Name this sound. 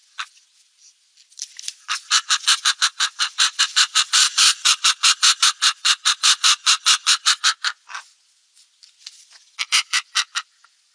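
osprey chick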